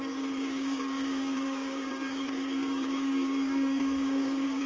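Electric countertop blender's motor running steadily at speed with an even hum, the plastic jar holding a little liquid.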